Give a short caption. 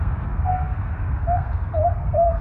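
A pack of rabbit hounds baying in the distance while running a rabbit through the cornfield: a string of short yelps and one longer drawn-out bawl, the sign that the pack is on the rabbit's track.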